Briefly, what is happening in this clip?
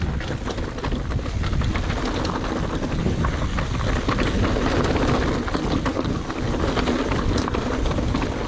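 Mountain bike riding over rough trail: a dense, steady rush of wind buffeting the microphone, with constant rattling and crunching from the tyres and bike over stones.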